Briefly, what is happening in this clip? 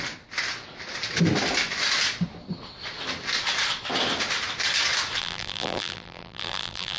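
Plastic 3x3 speedcubes being turned rapidly by hand, a stream of quick clicks and clacks.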